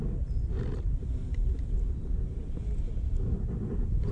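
Water sloshing and splashing around a landing net held in the lake with a fish in it, over a steady low rumble, with a couple of brief splashes.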